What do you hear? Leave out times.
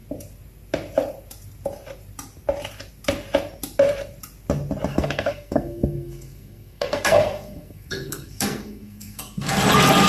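FAMAG IM 10 spiral dough mixer running steadily with a high whine over a motor hum, mixing pizza dough.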